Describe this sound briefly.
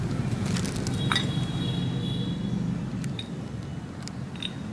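Handling noise.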